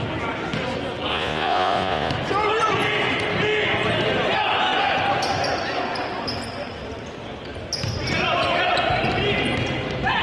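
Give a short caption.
Many voices of players and spectators calling and chattering, echoing in a gymnasium, with the sharp thuds of a futsal ball being kicked and bouncing on the hardwood floor.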